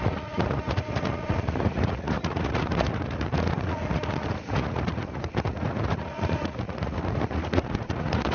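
Moving passenger train heard at an open carriage window: a loud steady rumble of wheels on rails, dense with irregular clacks, and wind rushing past. A faint high whine comes and goes a few times.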